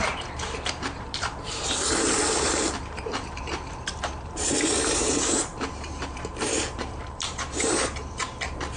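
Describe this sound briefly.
Noodle slurping: two people eating budae-jjigae ramyeon in broth.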